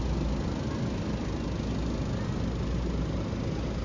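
Steady low rumble and hiss of a warehouse store's background noise, beside a refrigerated flower case.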